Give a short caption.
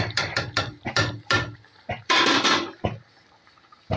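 A ladle knocking quickly against the side of a large aluminium cooking pot, about a dozen sharp knocks.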